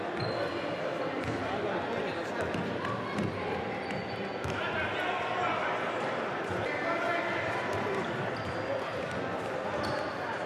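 Futsal ball being kicked and bouncing on a wooden indoor court, with short thuds scattered through a steady hubbub of voices in a large sports hall.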